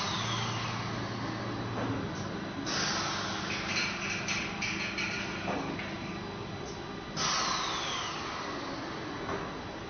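Industrial robot arm with a pneumatic gripper at work: three sudden hisses of compressed air venting, each fading away over a second or two (near the start, about three seconds in, and about seven and a half seconds in), over a steady low hum from the robot's motors.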